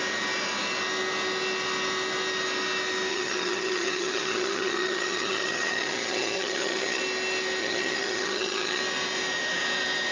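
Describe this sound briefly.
Hoover SteamVac WidePath carpet cleaner running with a loud, steady motor whine.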